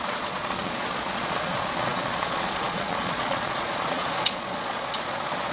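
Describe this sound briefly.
Jjapagetti black bean noodles and sauce sizzling steadily in a frying pan while being stirred with wooden chopsticks, with a few brief sharp clicks.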